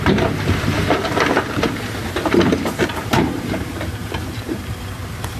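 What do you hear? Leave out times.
Caterpillar D6D bulldozer's six-cylinder diesel running under load.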